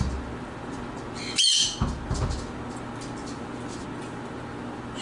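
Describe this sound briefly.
Green-cheeked conures squawking.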